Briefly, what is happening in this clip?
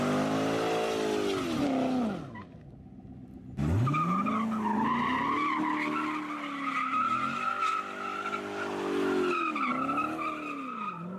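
Chevrolet Corvette C7's V8 revving up and down again and again while the rear tyres squeal and spin on asphalt in burnouts and donuts.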